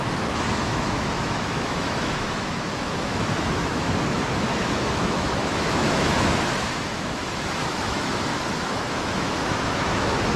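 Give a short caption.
Sea waves breaking and washing up a beach: a continuous rush that swells now and then.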